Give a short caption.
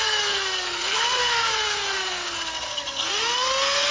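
Corded circular saw motor triggered in two short bursts, its whine rising and sagging each time.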